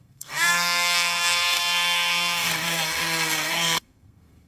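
Handheld rotary tool with a sanding drum spinning up to a high, steady whine and running at speed, grinding down the end of a pin in the snake grabber's handle. It cuts off suddenly near the end.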